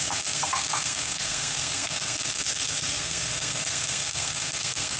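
Thin strips of aromatics sizzling in hot oil in a nonstick pan: a steady frying hiss with scattered crackling pops.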